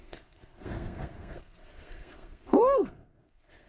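A short vocal exclamation about three seconds in, its pitch rising and then falling, over a softer rustle of wind and footsteps on dry ground.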